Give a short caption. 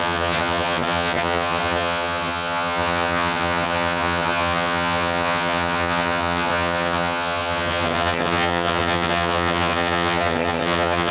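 Forest creek running full over rocks.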